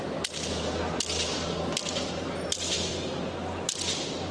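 Wooden matrag fighting sticks clacking together in a sparring exchange: six sharp cracks, roughly one every three-quarters of a second, with a longer gap past the middle. A steady crowd murmur runs underneath.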